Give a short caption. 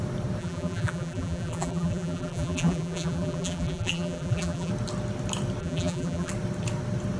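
A person chewing a mouthful of corn-masa tamale, with soft, wet mouth clicks scattered through. A faint steady hum runs underneath.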